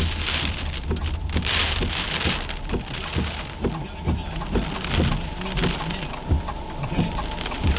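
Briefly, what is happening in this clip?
Rain falling hard on a surface in a severe thunderstorm.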